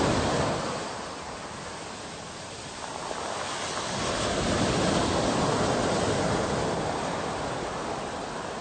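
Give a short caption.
Small sea waves breaking and washing up a pebble beach.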